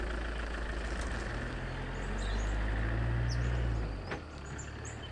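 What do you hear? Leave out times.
Birds chirping over a steady high insect drone.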